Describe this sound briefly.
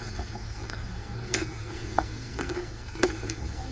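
Metal spatula clinking against a metal wok and a plate as fried pieces are lifted out: a few light, scattered clinks.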